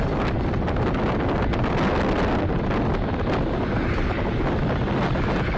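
Loud, steady wind noise on the microphone of a car moving at highway speed, with road and traffic noise mixed in.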